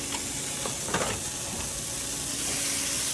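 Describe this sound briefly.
Wagyu beef patty sizzling on a wire rack in a sheet pan in a hot commercial oven, a steady hiss. A few sharp metal clicks come from tongs on the tray.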